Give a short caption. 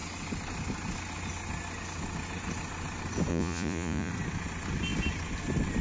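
Diesel engines of a farm tractor and a backhoe loader running steadily at low revs.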